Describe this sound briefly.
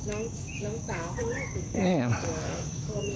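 Steady high-pitched drone of insects.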